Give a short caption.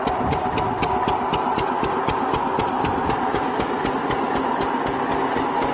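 Single-cylinder Lister-type 12 HP diesel engine running steadily with a rapid, even beat while driving an irrigation water pump.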